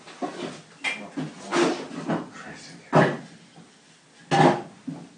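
Irregular knocks and scrapes, about six of them, as a person works over a plastic bucket handling renovation debris. The loudest two come about three and four and a half seconds in.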